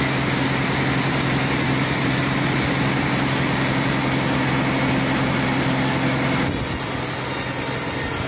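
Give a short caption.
Sawmill band saw cutting lengthwise through a teak log: a steady, loud machine hum with the blade hissing through the wood.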